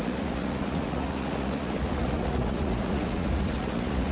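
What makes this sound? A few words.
thunderstorm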